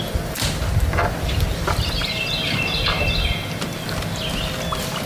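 Fillet knife clicking and scraping against a fish-cleaning table as the red meat is trimmed from a striped bass fillet, with one sharp click about half a second in. Birds chirp in the background over a low rumble.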